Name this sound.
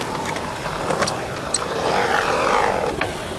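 skateboard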